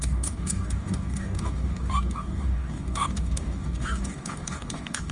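Baby otter suckling from a milk bottle: quick, irregular wet sucking and smacking clicks, with a few short, faint squeaks, over a low rumble.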